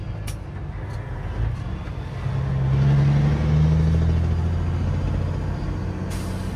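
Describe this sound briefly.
Peterbilt 379 semi-truck's diesel engine heard from inside the cab while driving.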